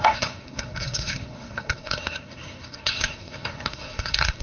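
Scattered light metallic clicks and clinks of an open-end wrench being fitted to and working the fuel line fittings on an engine's fuel rail and high-pressure fuel pump, with sharper clicks about a quarter second in, about three seconds in and near the end.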